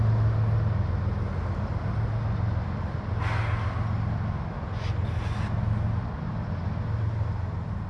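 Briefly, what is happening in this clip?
Diesel engines of CSX GE freight locomotives working slowly past over a viaduct at about 10 mph.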